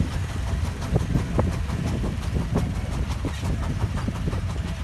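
150 HP Case steam traction engine working under load as it pulls a 44-bottom gang plow: a steady low rumble with irregular clanks and knocks.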